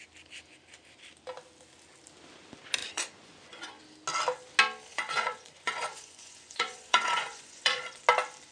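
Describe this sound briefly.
Onion slices frying in hot oil in a clay cazuela, stirred and scraped with a spatula.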